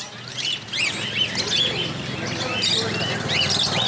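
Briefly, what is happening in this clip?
A cage full of zebra finches calling: a dense run of short, overlapping chirps.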